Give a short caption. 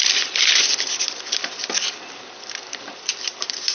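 Origami paper crinkling and rustling as it is folded and creased by hand, in irregular spells of crackling.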